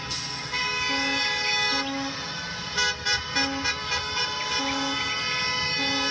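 School buses sounding their horns as they pull out: a steady, held horn chord with short honks coming in and out over it, again and again.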